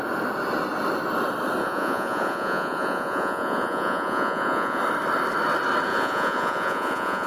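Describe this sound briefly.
MyLocosound steam sound card in a Piko BR 24 G-scale locomotive, playing through the loco's speaker.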